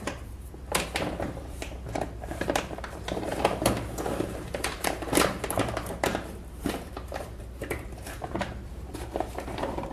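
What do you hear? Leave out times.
Crinkling and crackling of a packaged popcorn bag being handled and opened, with popcorn pieces rustling as they are taken out.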